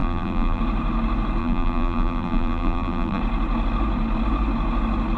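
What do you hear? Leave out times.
Suzuki Bandit 1200's air/oil-cooled inline-four engine idling steadily while the bike stands in traffic.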